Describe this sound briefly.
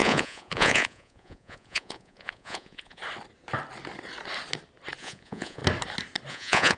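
Puppies chewing an off-brand action camera: teeth scrape, click and crunch on its plastic case right at the microphone, in irregular bursts with short pauses.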